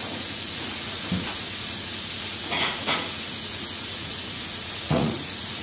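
Burger patties sizzling in a frying pan on the stove, a steady hiss, with a few soft knocks of kitchenware about 1, 2.5 and 5 seconds in.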